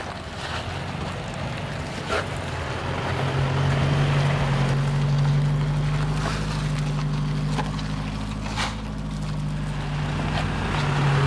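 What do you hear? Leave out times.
A four-wheel-drive ute's engine running at low revs with scattered clicks of tyres over rock.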